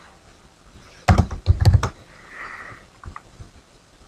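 Computer keyboard typing: a quick run of four sharp keystrokes between about one and two seconds in, followed later by a couple of faint clicks.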